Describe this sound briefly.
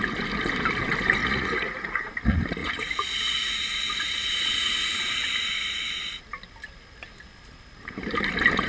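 Scuba diver breathing through a regulator underwater.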